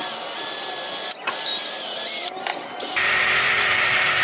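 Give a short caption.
Cordless drill running at speed with a small bit boring into a carved knife handle.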